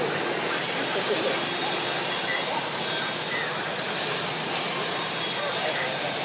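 Steady outdoor background hiss, with a few faint, brief voice-like calls and a thin high whine that comes and goes.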